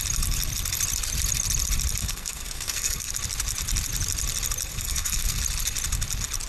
spining sculptures on a display of a thrift shop in Sougia (sony d50)